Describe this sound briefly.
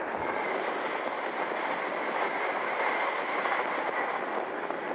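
TransPennine Express Class 802 bi-mode train passing at speed: a steady rush of wheels and air with a high whine.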